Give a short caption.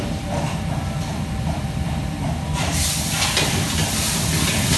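Busy commercial kitchen: a steady machine hum underneath, with two long stretches of hissing and a few scattered clinks and knocks of utensils and steel pans.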